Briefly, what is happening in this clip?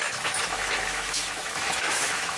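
Potato-starch-coated chicken pieces deep-frying in oil at 170 °C, a steady sizzle and crackle. A kitchen knife slicing green onions taps sharply on a plastic cutting board now and then.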